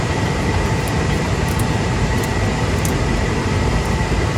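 Steady low rumbling background noise with a faint constant hum, and a few faint light ticks.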